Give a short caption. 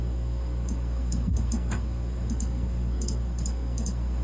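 Computer mouse clicking, a dozen or so light clicks, often in quick pairs, over a steady low hum.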